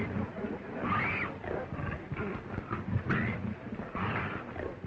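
Wild animal cries on an old film soundtrack: a low roaring rumble under several screeching calls that rise and fall in pitch, a second or so apart.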